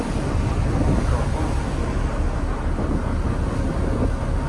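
Steady rumble of a ferry under way, heard from its open side deck, with water rushing along the hull.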